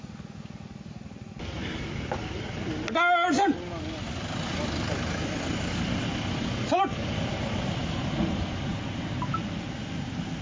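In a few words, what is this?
shouting voice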